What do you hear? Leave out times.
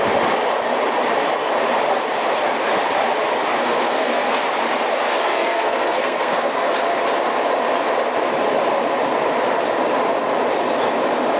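Express passenger train running on the rails: a steady rumble with wheel clatter over the track.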